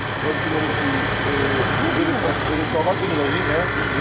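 Indistinct voices of people talking, over the steady hum of a car engine idling.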